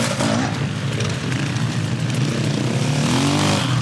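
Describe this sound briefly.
Engines of off-road race vehicles running and revving, loud throughout, with the pitch shifting as they work.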